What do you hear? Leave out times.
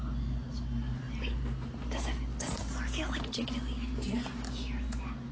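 People whispering, with hissy breathy syllables, over a steady low hum.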